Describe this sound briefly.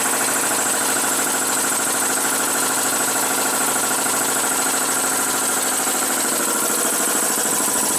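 Two-stage electric air compressor running steadily, pumping up its tank.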